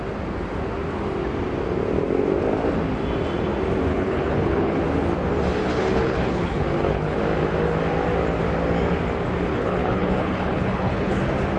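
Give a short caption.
Electric metro train running, with a rumble and a motor hum that climbs slowly in pitch.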